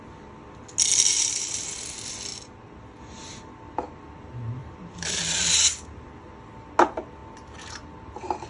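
Green coffee beans pouring into the hopper of a Roast Rite RM-800 moisture and density meter: a rattling rush of beans about half a second in, lasting about a second and a half, then a second, shorter rush swelling about five seconds in. Sharp plastic clicks in between and near the end as the hopper parts are handled.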